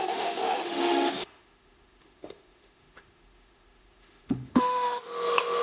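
Wood turning on a lathe: a tool cutting against the spinning workpiece, a loud scraping hiss over a steady motor hum, which stops abruptly about one and a half seconds in. After a near-silent stretch with a few faint clicks, cutting starts again about four and a half seconds in, at a different pitch.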